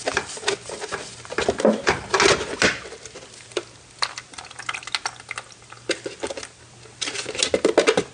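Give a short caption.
Thin plastic of a cut-down soda bottle crinkling and clicking as it is held and shifted under an oil filter being unscrewed by hand.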